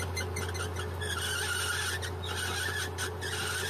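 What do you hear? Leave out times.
Komatsu D31P crawler bulldozer's diesel engine running steadily under load while it pushes soil, with squealing from the steel tracks.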